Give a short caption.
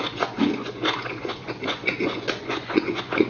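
Close-up chewing of braised pork offal and pork hock: many short, irregular wet mouth clicks and bites.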